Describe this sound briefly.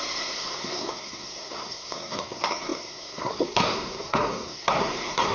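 Hand hammer striking a red-hot cast-iron anvil body on a steel anvil, forge-welding blows.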